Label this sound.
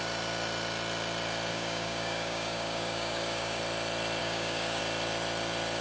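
air compressor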